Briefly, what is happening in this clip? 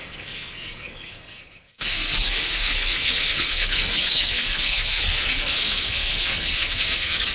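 A flock of red-billed queleas chattering.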